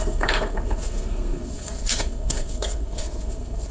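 Tarot deck being shuffled to draw another card: scattered card flicks and rustles, with a low steady hum underneath.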